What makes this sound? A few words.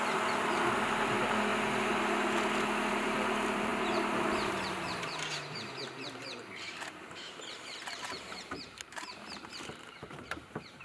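vehicle engine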